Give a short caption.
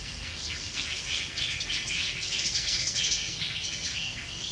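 Birds chirping and calling in short warbled phrases.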